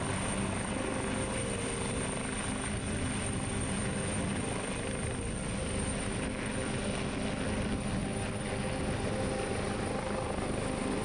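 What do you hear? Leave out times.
AgustaWestland AW139 twin-turbine helicopter flying low and climbing away after take-off. Its rotor and turbine noise is a steady drone at an even level.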